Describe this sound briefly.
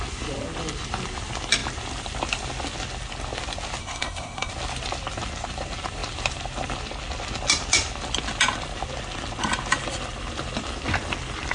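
Thick red bean porridge with kalguksu noodles bubbling and spluttering in a pan while a spoon stirs it, scraping and tapping against the pan.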